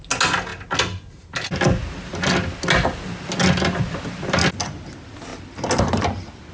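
Hand ratchet wrench clicking as it tightens bolts through a star-head (Torx) bit, in short runs of clicks about once a second.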